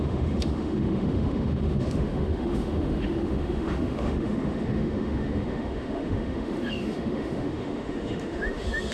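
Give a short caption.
Outdoor ambience: a steady low rumble with scattered light clicks and scrapes of plastic cutlery against a foam noodle bowl.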